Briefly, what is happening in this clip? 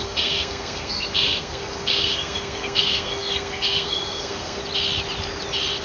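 Small songbirds calling.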